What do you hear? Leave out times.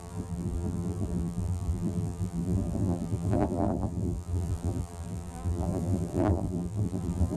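Dense, steady buzzing of a honey bee colony on an opened hive.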